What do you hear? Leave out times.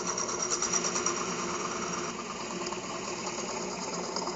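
A drill press running with a hole saw cutting into a stack of glued birch plywood, a fast chattering grind over the steady motor hum.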